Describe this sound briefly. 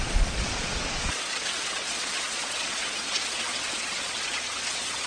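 Pork frying in a wok, a steady dense sizzle as the pieces are stirred with a wooden spatula. The sizzle drops away and comes back abruptly several times, with a few sharp clicks and knocks in the latter part.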